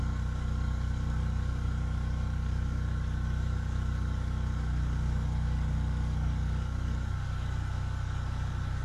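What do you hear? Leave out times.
DuroMax XP4850EH dual-fuel generator running steadily on propane.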